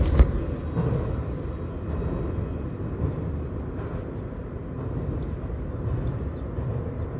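Low rumble of a freight train's last autorack cars rolling away and slowly fading, with two sharp clanks right at the start, about half a second apart. Road traffic mixes in.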